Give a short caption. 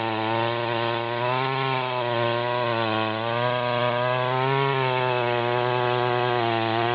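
STIHL MS 660 two-stroke chainsaw held at full throttle while cutting into a large rain-tree trunk, the engine note wavering as the chain loads in the wood.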